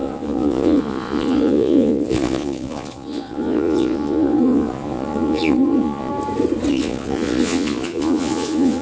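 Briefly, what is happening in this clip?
A flock of domestic fancy pigeons cooing, many low wavering coos overlapping without a break.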